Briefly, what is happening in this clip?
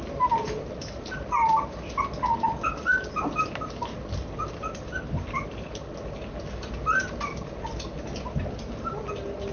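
A litter of young puppies whimpering in short, high, bending cries while they feed together from a dish, with soft clicks of eating underneath.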